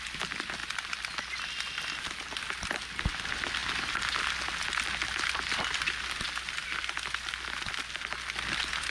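Steady rain, with many separate drops striking close by in quick, irregular clicks.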